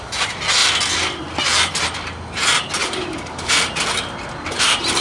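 Trampoline being bounced on: a rasping creak of the stretched mat and coil springs with each bounce, about once a second, five times.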